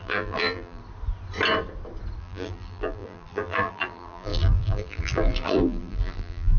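Metal clinks, knocks and rattles as a steel sawmill push handle and its bolts are fitted onto the sawhead frame's back corner bracket, some knocks ringing briefly.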